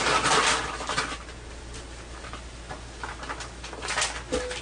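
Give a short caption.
A plastic piping bag crinkling and rustling as it is handled, in two long stretches of bursts.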